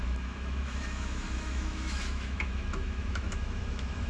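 Steady low rumbling hum with a few light clicks and two brief rustling scrapes of hand work, as small screws are fitted into an electric unicycle's housing.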